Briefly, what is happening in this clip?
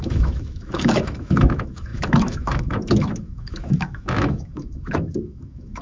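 Irregular knocks and rustling from an angler shifting about on an aluminum fishing boat while working a spinning rod, over a steady low rumble.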